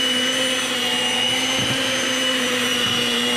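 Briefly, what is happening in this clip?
Proctor Silex electric hand mixer running at a steady speed, its beaters churning thick cake batter, with an even motor whine.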